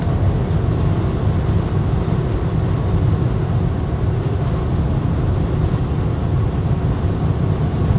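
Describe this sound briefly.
Cabin noise of a 2010 BMW X6 xDrive40d (3-litre twin-turbo straight-six diesel) at autobahn speed: a steady low road and wind rumble.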